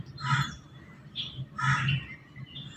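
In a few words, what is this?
crow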